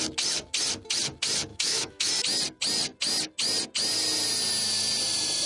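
Electric drill boring a starter hole for a jigsaw cut in a vehicle body panel. The trigger is blipped in short bursts, about four a second, each a quick rising whine. For the last two seconds it is held in one steady run.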